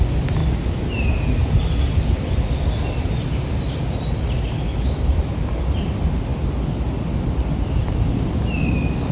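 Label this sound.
songbird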